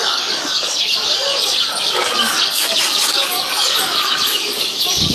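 Many small birds chirping together in a steady high chatter. A louder rustling noise comes in near the end.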